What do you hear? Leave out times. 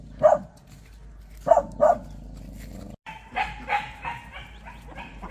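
A dog barking repeatedly in short runs of two or three barks.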